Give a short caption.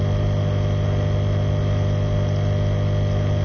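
Steady electric hum of a small saltwater aquarium's homemade protein skimmer pump running, with a faint hiss of the fine air bubbles it pours into the tank.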